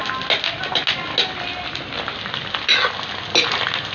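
Babul gond (acacia gum) sizzling as it fries and puffs up in hot linseed oil in an iron kadhai, while a steel ladle stirs it, scraping and clinking sharply against the pan several times.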